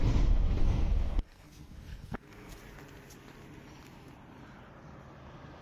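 City bus heard from inside its cabin: a loud low rumble for about a second and a half that cuts off abruptly, then a quieter steady hum.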